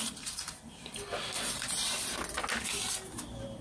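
Pages of a paper instruction booklet being turned, with several quick, crisp paper rustles and flicks, the loudest right at the start.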